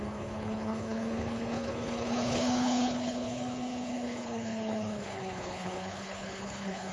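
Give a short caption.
Turbocharged diesel engine of a Pro Street class pickup truck running hard at high revs, pulling a sled.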